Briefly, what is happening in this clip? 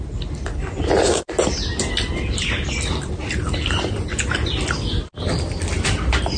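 Close-miked chewing and wet mouth sounds of someone eating curry and rice by hand: many small smacks and clicks.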